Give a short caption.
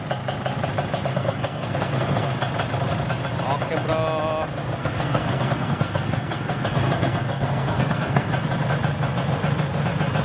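Two single-cylinder two-stroke motorcycle engines, a Kawasaki Ninja 150 R and a Yamaha RX-King, idling together at a steady, even level.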